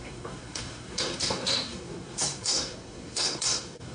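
Fingers snapping: a run of sharp snaps, mostly in pairs about a quarter second apart, repeating roughly once a second.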